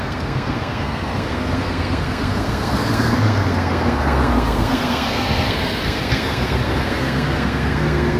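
Engine running with a steady low hum over a continuous rumble; a deeper drone swells and then falls away about two and a half to four and a half seconds in.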